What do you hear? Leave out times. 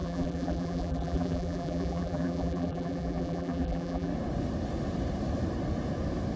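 Steady, unbroken rush of flowing river water, deep and even throughout.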